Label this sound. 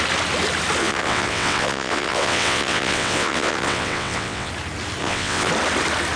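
water waves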